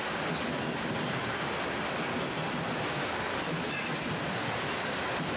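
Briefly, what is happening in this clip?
BNSF coal train's hopper cars rolling past steadily, their wheels running on the rails and clicking over the rail joints.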